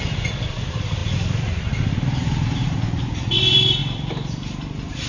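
A motorcycle engine running as it rides past, a steady low rumble, with a short high-pitched tone about three and a half seconds in that is the loudest moment.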